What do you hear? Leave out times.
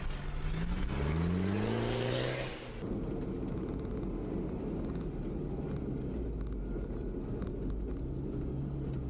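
Toyota Land Cruiser off-road race truck's engine revving.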